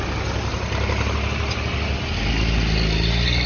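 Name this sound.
tractor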